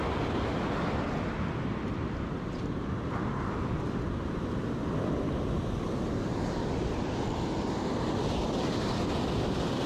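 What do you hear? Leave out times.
Ocean surf breaking and washing up a sandy beach, mixed with wind buffeting the microphone: a steady, unbroken rush with a low rumble.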